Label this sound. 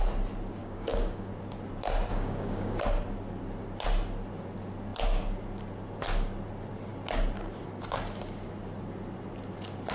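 slime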